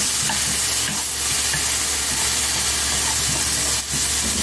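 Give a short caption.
Diced carrots sizzling in oil in a pan over low heat, with a wooden spatula scraping and tapping against the pan as they are stirred.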